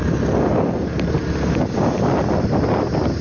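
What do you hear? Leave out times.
Wind buffeting the microphone of a moving motorcycle, with the steady hum of its engine underneath.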